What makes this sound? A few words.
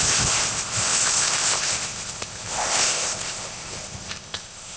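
rustling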